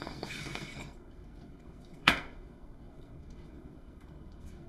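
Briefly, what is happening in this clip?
A few sharp clicks.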